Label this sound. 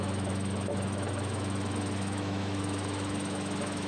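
hand tools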